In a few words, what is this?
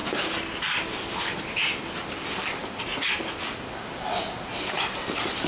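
dog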